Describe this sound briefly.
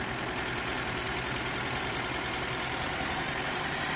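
The 1923 Lincoln Model L's flathead V8 idling steadily with an even beat.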